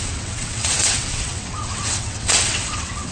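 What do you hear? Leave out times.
Leafy branches and vines rustling as they are pulled by hand, with several sharp snaps of twigs breaking.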